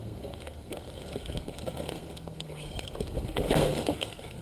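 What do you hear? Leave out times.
Scattered rustles and knocks as the rider handles a fallen dirt bike in dry brush.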